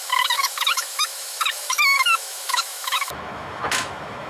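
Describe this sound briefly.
Handling noise from assembling a plastic camera bracket: irregular small clicks and scrapes of plastic parts being worked together, with a few short squeaks of plastic rubbing on plastic.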